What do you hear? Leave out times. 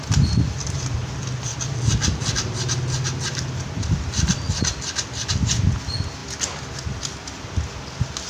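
Handling noise of a cordless impact driver and its hard plastic carry case: irregular clicks, rubbing and knocks of plastic on plastic as the tool is lifted, turned over and its battery pack fitted.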